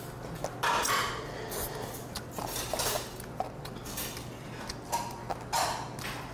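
Crunching and chewing of crispy fried chicken held by hand: a series of short sharp crackles and mouth sounds, the loudest crunch about half a second in.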